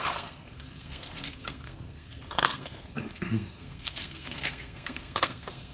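Close-up eating sounds: chewing and handling a Burger King Whopper and onion rings on a paper wrapper, with irregular crinkles of paper and small mouth clicks, and a brief low hum from the eater about halfway through.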